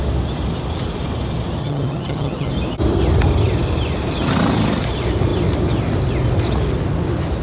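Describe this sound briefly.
Low, steady outdoor rumble of wind on the microphone.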